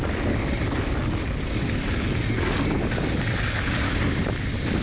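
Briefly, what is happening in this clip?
Steady rumble of wind buffeting the camera microphone, mixed with tyre and trail noise from a mountain bike descending a dirt downhill trail at speed. A few brief knocks come from bumps along the way.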